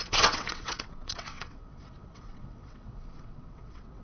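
Foil wrapper of a basketball trading-card pack being torn open and crinkled by hand: a dense crackling over the first second and a half, then only faint handling sounds.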